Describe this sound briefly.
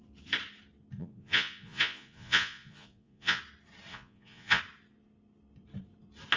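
Kitchen knife slicing through a red onion and striking a wooden cutting board.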